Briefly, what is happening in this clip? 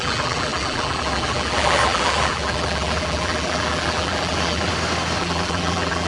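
Scania 144 460's 14-litre V8 diesel running through a straight, unsilenced exhaust, heard from inside the cab as the truck drives.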